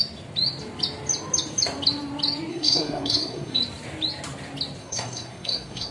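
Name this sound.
bush lark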